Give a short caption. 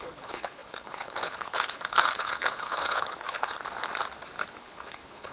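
Packaging crinkling and rustling as it is handled, with many light clicks and crackles.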